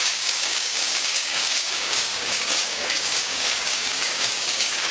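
Dozens of hard dance shoes striking a hard floor together in Irish step dancing: a dense, continuous clatter of taps.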